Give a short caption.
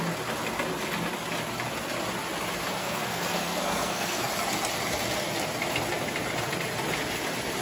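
Prewar tinplate electric toy trains running on three-rail track.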